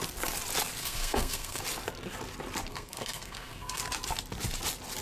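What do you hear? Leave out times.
Plastic wrapping on a trading-card box and foil card packs being torn open and crinkled, in several bursts of tearing.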